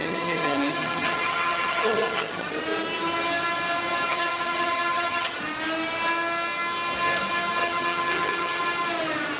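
Small electric motors of an automated Nerf turret whining. The pitch climbs and then holds steady three times, at the start, about two and a half seconds in and about five and a half seconds in, and falls away near the end.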